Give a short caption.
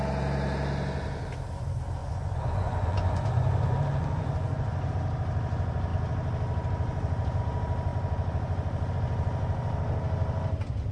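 Cummins N14 Select Plus diesel engine of a 1998 Freightliner FLD120 semi truck, first idling steadily up close.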